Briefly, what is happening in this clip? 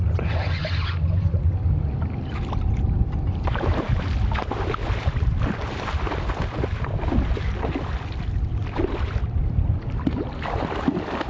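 A hooked steelhead thrashing and splashing at the water's surface, over a steady low rumble.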